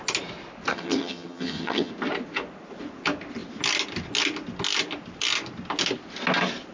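Hand ratchet clicking in short strokes as it tightens the bolts on a Truma Combi boiler's combustion air fan unit. The strokes are sharpest and most regular in the second half, about two a second.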